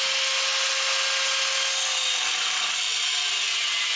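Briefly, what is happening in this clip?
Angle grinder with a cutting disc cutting through rusted exhaust header bolts on a car's underside. The motor's pitch sags as the disc bites into the steel and recovers between cuts.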